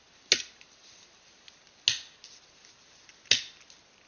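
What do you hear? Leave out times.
Axe chopping upward into the fall-cut of a standing conifer trunk.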